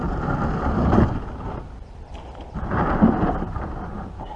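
Plastic kayak hull scraping and grinding over the stony, muddy bank as it is pushed into the lake, in two long scrapes.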